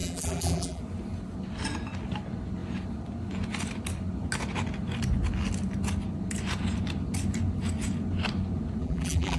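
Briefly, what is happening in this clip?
Kitchen handling sounds.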